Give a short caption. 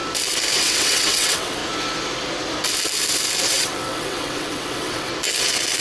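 Stick (arc) welding on a steel exhaust pipe: a run of sharp clicks and taps as the electrode is struck against the work.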